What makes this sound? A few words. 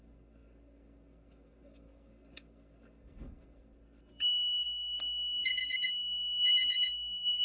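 alarm buzzer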